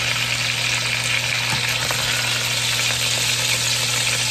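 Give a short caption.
Chicken thighs frying in olive oil and bacon grease in an enameled cast-iron Dutch oven: a steady, quite loud sizzle. A few sharp clicks from metal tongs against the pot come as the browned pieces are turned and lifted out.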